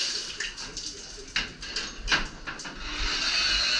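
Water from a trigger hose nozzle spraying onto a surfboard briefly, then a few knocks and clunks. About three seconds in, an electric rotary sander-polisher starts up and runs at a steady whine as it is put to the board for wet sanding.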